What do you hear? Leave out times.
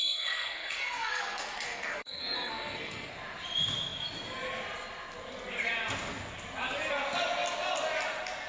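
A basketball bouncing and thudding on a hardwood gym floor during play, under a continuous mix of indistinct voices from players and spectators calling out, in a large echoing gym.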